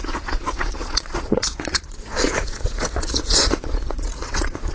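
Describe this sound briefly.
Close-miked eating: crisp lettuce-leaf wraps crunching and being chewed, mixed with wet tearing and squishing as pork head meat is pulled apart by gloved hands. Dense, irregular crackles run throughout.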